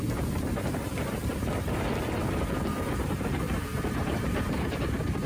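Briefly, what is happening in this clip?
Steady wind buffeting the microphone aboard a moving motorboat, over the rush of the hull and engine under way.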